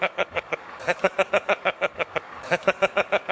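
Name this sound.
laughter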